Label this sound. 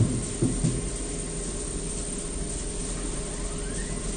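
core cutter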